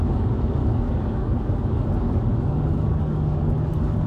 inside Mazda CX-9
Audio track of a Mazda CX-9 driving on the highway recorded from the interior with various turns and bridges.
bridge, automobile, car, drive, mazda, inside, interior, driving